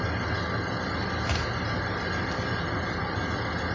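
Warmed-up car engine idling steadily under the open hood, with a faint click about one and a half seconds in.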